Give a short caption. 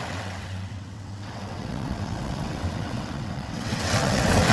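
Small ocean waves breaking and washing up a sandy beach.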